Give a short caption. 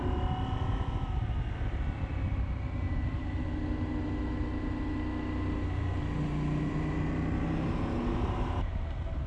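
KTM 790 Adventure's parallel-twin engine running on the move, its pitch rising and falling with the throttle, over a steady low rumble.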